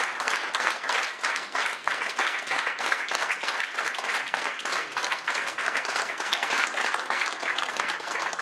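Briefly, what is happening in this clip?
Audience applauding.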